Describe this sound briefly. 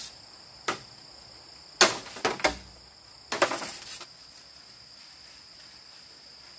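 Insects chirring steadily in a high, unbroken drone, with irregular knocks and short clatters scattered through, a few of them sharp and loud.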